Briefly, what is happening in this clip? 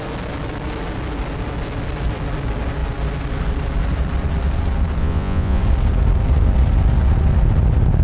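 Falcon 9's nine Merlin first-stage engines heard from a distance after liftoff: a steady hiss.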